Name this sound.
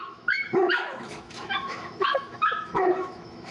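dog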